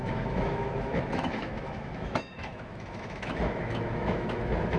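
Historic tram running, heard from inside the wooden driver's cab: a steady rumble of wheels and motor with scattered clacks, and one sharp metallic clack with a short ring about two and a half seconds in, after which the rumble eases slightly.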